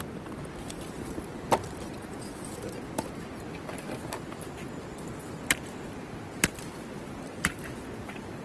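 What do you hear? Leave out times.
A knife cutting vegetables on a cutting board.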